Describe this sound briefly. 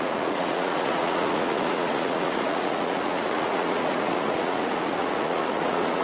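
Sea surf washing steadily on the shore, an even, unbroken hiss.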